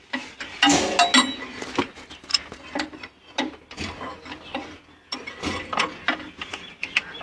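Scattered metallic clicks and knocks of hand work on an engine's timing belt and tensioner, with a louder cluster of knocks about half a second in.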